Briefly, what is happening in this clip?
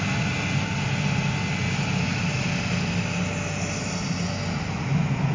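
SANY SY365H Pro excavator's diesel engine running steadily under working load, with a high thin whine that rises and falls several times.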